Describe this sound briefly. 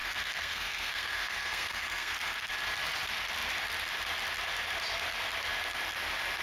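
HO scale model freight cars rolling along the track close by: a steady rolling hiss of small metal wheels on rail, with many small irregular clicks.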